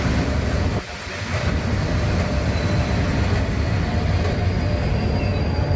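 Locomotive-hauled double-decker passenger train rolling slowly into the platform, with a steady rumble of wheels and running gear. A high squeal from the wheels sets in near the end as the train slows.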